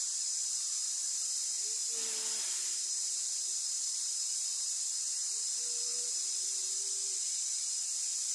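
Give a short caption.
Waterfall rushing with a steady high hiss.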